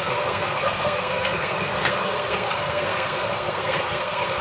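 Steady hiss and hum of a working kitchen, with a few faint clicks and clinks of utensils.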